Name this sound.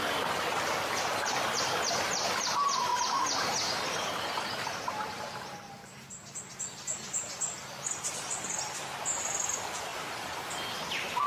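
zebra dove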